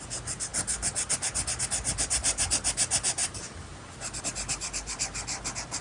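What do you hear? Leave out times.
Coloured pencil scratching fast back and forth on sketchbook paper, shading in long runs of quick strokes with short pauses between.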